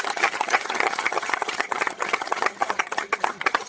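Crowd applauding, many hands clapping together; the applause stops near the end.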